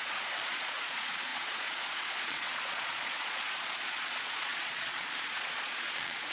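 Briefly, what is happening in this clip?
Steady rush of flowing water from a stream or river, an even hiss with no rhythm or breaks.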